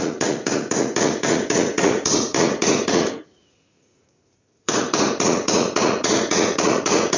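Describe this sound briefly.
Hammer driving cable staples over Romex cable into a wooden ceiling joist.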